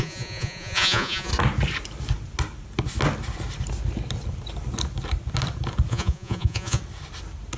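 Irregular small clicks, taps and scrapes of a precision screwdriver and tweezers on a Samsung Galaxy S3's rear housing as its small screws are backed out. One sharper click comes a little after three seconds.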